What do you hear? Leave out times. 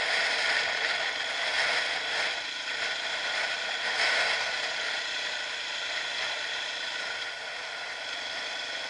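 Dirt bike engine and drivetrain running at a fairly steady pitch while riding singletrack.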